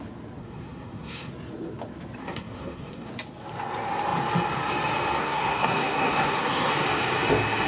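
Handheld hair dryer switched on about three and a half seconds in, then blowing steadily with a steady whine, drying and styling a man's hair. Before it, a few light handling clicks.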